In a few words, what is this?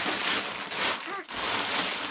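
rustling leaves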